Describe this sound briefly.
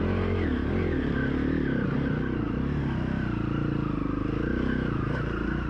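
KTM enduro dirt bike engine revving hard up and down under load on a hill climb, its pitch repeatedly rising and falling.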